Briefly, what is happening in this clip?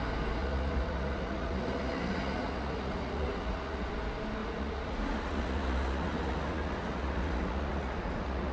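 JR East E217-series electric train pulling out of a station, its Mitsubishi IGBT VVVF inverter whining in pitched tones that climb as it accelerates, over the rumble of wheels on rail.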